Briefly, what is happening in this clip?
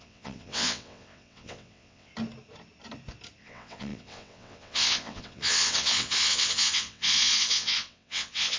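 Female common iora (sirtu) giving harsh, rasping 'konslet' calls: scattered short clicks and chips.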